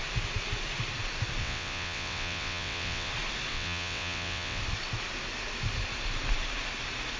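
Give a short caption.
Underground cave river rushing, a steady loud hiss of moving water, with irregular low rumbling underneath.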